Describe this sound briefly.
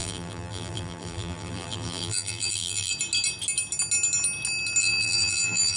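Metal chimes shaken or strummed.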